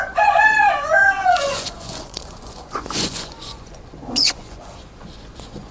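A rooster crowing once, a multi-note call of about a second and a half that falls away at its end. A brief high chirp follows a few seconds later.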